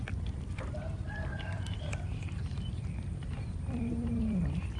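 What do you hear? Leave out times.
Several cats chewing and tearing at a chicken carcass.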